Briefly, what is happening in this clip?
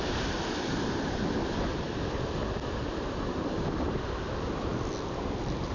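Wind buffeting the microphone over heavy surf breaking against the rocks of a sea cliff, a loud, steady rushing noise.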